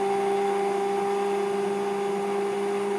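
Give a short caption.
Stick blender running at a steady speed with its head submerged in thickening liquid-soap batter: a constant, even motor hum with the blade churning the mixture as it is blended toward soap paste.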